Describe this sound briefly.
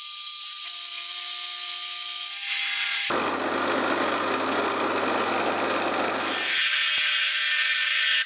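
Milling machine spindle running and drilling holes in a metal disc. The noise comes in several loud stretches, with a steady motor whine in some of them and short quieter gaps between.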